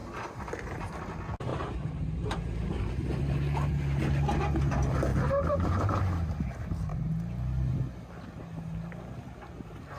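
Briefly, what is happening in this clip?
Jeep Wrangler engine pulling at low speed as the Jeep crawls up bare slickrock under throttle.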